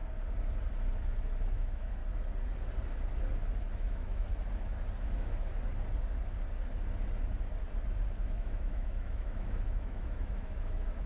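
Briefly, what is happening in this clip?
A Volvo FH truck's engine running steadily at low speed, heard from inside the cab as a low rumble with a faint steady whine above it.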